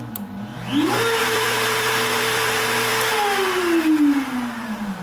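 Relay click, then the CNC's spindle router motor spins up with a rising whine, runs steadily for about two seconds, and winds down with a long falling whine as the relay cuts its power.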